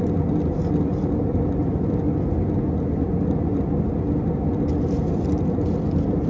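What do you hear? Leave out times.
Steady cabin noise of a jet airliner in flight, heard from a window seat: an even, low rushing of engines and airflow with no change in level.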